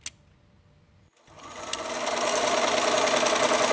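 A single sharp click, then a sewing machine starts stitching about one and a half seconds in, its rapid steady running swelling up quickly and holding.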